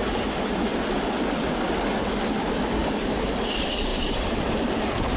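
Steady rushing of flowing river water. A brief, higher hiss comes about four seconds in.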